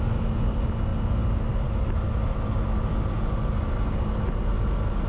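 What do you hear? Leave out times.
Motorcycle engine running steadily while riding at a constant speed, with a heavy low wind rumble on the microphone.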